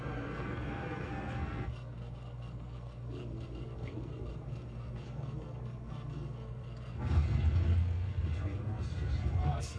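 Action-film trailer soundtrack: a dense rush of noise with flames on screen that cuts off about one and a half seconds in, then quieter low rumbling effects with voices, and a deep boom about seven and a half seconds in.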